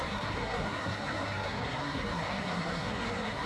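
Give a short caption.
Metal lathe running steadily while a single-point tool turns a taper on a metal steam-nozzle blank: a continuous machine hum with cutting noise.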